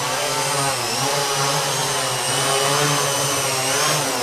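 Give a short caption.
Homemade quadcopter's four electric motors and propellers start up abruptly and run as a steady buzz, the pitch wavering up and down as the throttle changes while it lifts off and hovers.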